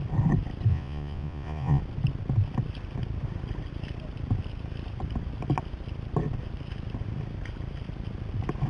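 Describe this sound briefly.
Kayak under way: water washing along the hull and wind buffeting the deck-mounted microphone. A steady low rumble.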